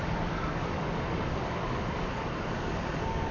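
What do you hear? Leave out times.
Steady vehicle rumble of urban traffic, even in level throughout, with a faint thin steady whine running over it.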